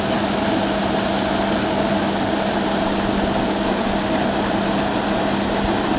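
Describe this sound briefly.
Lake aerator running with a steady mechanical hum and hiss, holding one constant low tone.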